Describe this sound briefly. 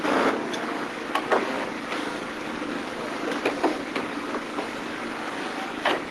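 Construction-site sound: scattered sharp hammer knocks on wood over a steady engine running.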